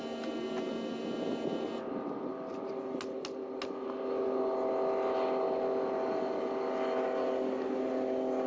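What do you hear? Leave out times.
Ridgid coil roofing nailer firing nails into shingles.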